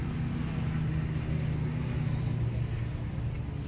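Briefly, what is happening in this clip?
Vehicle running, heard from inside the cabin.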